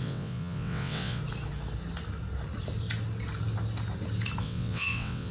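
Eating rice by hand from a ceramic plate: soft chewing and small clicks of fingers on the plate, with one sharper clink about four and a half seconds in, over a steady low hum.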